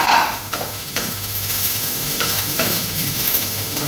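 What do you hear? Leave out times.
Wooden spatula stirring and scraping egg and vegetables around a kadai over a gas flame, with the food sizzling steadily.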